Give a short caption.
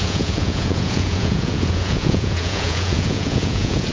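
Motorboat under way: a steady low engine drone under wind buffeting the microphone and water rushing along the hull.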